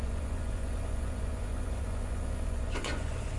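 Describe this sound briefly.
Backhoe's diesel engine running steadily.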